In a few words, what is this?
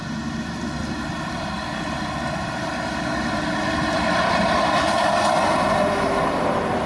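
excavator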